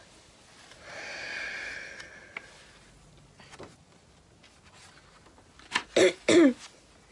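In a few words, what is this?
cough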